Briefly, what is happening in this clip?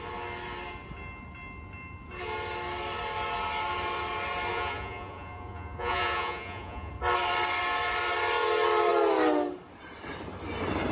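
Trinity Railway Express commuter train's horn chord sounding the grade-crossing signal: two long blasts, a short one and a final long one whose pitch drops as the train passes. The rumble of the bilevel coaches rolling by follows.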